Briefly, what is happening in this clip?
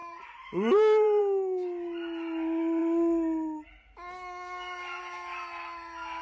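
Tabby cat yowling.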